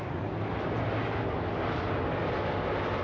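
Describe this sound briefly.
A pack of dirt-track race cars running flat out around the oval.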